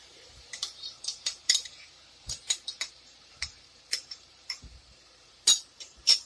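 Utensils clinking and tapping against the cooking pot and a bowl as yogurt is spooned into the frying masala. There are a dozen or so sharp taps, the two loudest near the end, over a faint sizzle.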